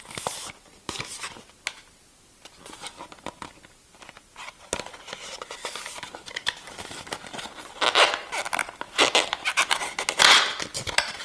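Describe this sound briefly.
Packaging being handled and opened by hand.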